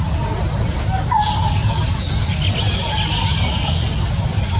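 Insects trilling steadily in a high, pulsing chorus, with short falling chirps about a second apart over a low steady rumble.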